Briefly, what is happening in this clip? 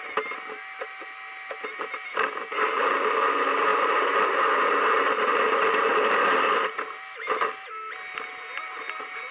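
Hydraulic excavator's engine and hydraulics running, heard from inside the operator's cab: a steady whine with scattered clicks and knocks.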